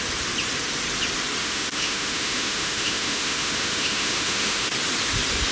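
Steady outdoor hiss with faint short bird ticks every second or so, and two sharp clicks, about one and a half and four and a half seconds in.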